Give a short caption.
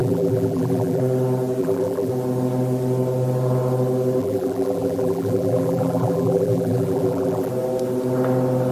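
A steady, unchanging drone: one low pitched tone with a stack of evenly spaced overtones, held without a break.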